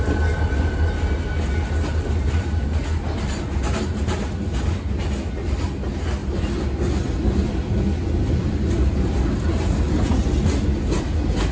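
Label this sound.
freight train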